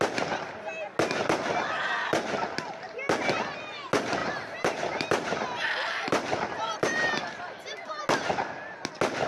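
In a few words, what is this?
fireworks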